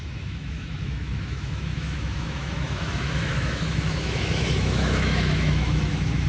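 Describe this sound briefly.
Low engine rumble from passing motor vehicles.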